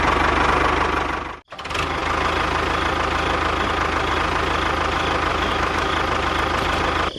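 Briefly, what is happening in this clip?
A small motor running steadily.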